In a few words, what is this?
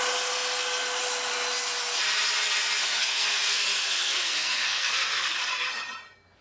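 circular saw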